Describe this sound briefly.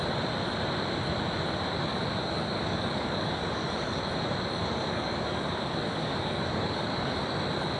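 Steady rush of flowing river water with a continuous high-pitched cricket trill over it.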